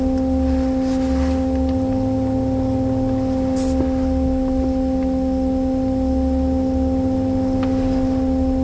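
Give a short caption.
Rolls-Royce Cullinan's parking-sensor alert sounding one continuous steady tone, the warning that an obstacle is very close to the vehicle. Under it is a low uneven rumble from the SUV crawling over rough dirt.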